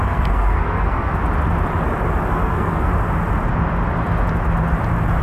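Steady low outdoor rumble with a faint hum, and a few faint clicks near the end.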